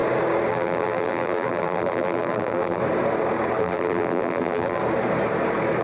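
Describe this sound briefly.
Large passenger hovercraft running, its four pylon-mounted propellers and engines making a steady, unbroken drone with a constant hum.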